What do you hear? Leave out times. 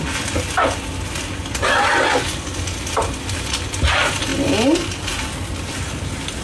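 Rice vermicelli being stir-fried in a wok.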